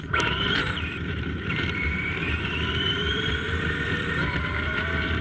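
Tamiya Madcap RC buggy's electric motor and gearbox whining as it pulls away from a standstill, starting suddenly about half a second in, with the whine rising slowly as it gains speed. Its tyres rumble loudly on the rough asphalt beneath the bumper-mounted camera.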